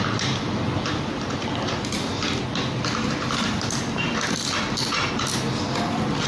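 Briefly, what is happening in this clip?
Scattered small clicks and taps of plastic parts being handled and fitted on a Tefal steam iron's housing.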